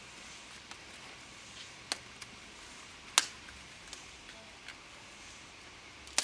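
Banana leaf being folded over a cooking pot and tied down with string: a few sharp clicks and crackles, the loudest about halfway through and another near the end, over a steady low background noise.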